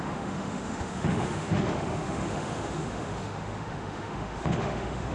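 Aerial firework shells bursting at a distance: four sharp bangs, a pair about a second in and another pair near the end, over a steady low background rumble.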